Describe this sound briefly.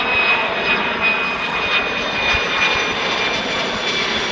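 Kawasaki EC-1's twin Pratt & Whitney JT8D turbofans on a landing approach. The jet noise swells as the aircraft nears, with a whine that sinks slowly in pitch.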